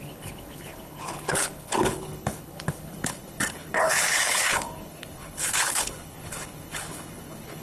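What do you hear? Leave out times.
Steel mould for hollow concrete blocks clanking and scraping as it is handled over fresh blocks: an irregular run of sharp metallic knocks and scrapes.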